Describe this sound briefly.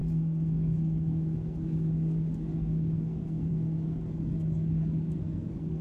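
Boeing 737-800's CFM56-7B engines at idle, heard inside the cabin while taxiing after landing.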